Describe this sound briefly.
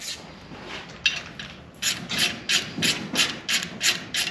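Hand ratchet wrench clicking as it tightens bolts on a roof-rack bracket.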